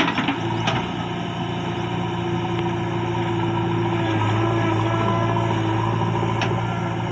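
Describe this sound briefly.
JCB 3DX backhoe loader's diesel engine running steadily under working load as the backhoe digs.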